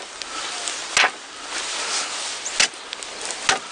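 Steel spud bar jabbed down into thin lake ice, four sharp strikes a second or so apart, testing whether the ice will hold before the next step.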